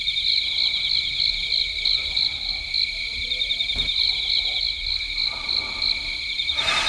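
Crickets chirping steadily in an even pulsing rhythm, about three chirps a second.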